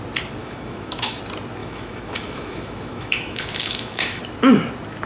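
Scattered small clicks and crackles of seasoned blue crab shells being picked apart and eaten, with a quicker run of cracks about three seconds in.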